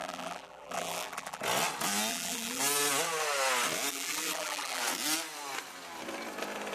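Dirt bike engine revving hard, its pitch climbing and falling with the throttle, loudest in the middle and dipping sharply twice as the throttle is chopped and opened again. It then drops back to a lower, steadier running sound near the end.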